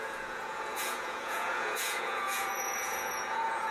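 Tour bus engine running, with its air brakes hissing about one and two seconds in as the bus comes to a stop.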